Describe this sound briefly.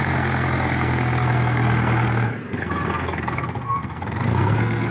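Mahindra Arjun tractor's diesel engine running steadily under load as it hauls two trailers heavily loaded with sugarcane.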